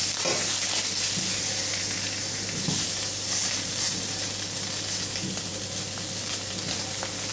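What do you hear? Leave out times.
Pork steaks searing in a smoking-hot nonstick frying pan: steady sizzling. The spatula knocks and scrapes on the pan several times as the steaks are turned.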